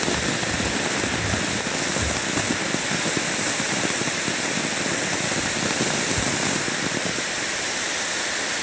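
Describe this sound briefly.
World Class Tropical Fantasy firework fountain burning: a steady, loud hiss of spraying sparks with a few scattered crackles.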